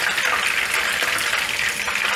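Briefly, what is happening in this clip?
Flour-coated chicken pieces deep-frying in hot oil, a steady sizzle as a fork moves them around the pan.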